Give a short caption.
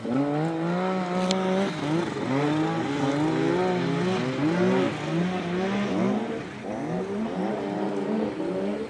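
Snowmobile engine revving under throttle, its pitch stepping up and down as the rider works it on a steep snow slope.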